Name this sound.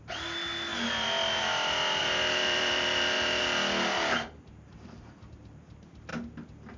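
press tool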